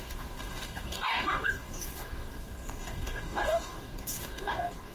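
A puppy whimpering and yelping in a few short cries that slide down in pitch, the loudest about a second in.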